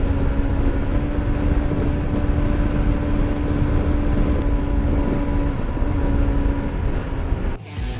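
Hero Xpulse 200's single-cylinder 200 cc engine running at steady revs at highway speed, under heavy wind rush on the microphone. It cuts off abruptly near the end.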